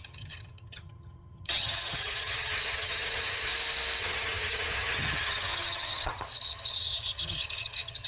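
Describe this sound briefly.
DeWalt DWC860W hand-held wet/dry tile saw with a diamond blade, running at full speed as it cuts through glass tile.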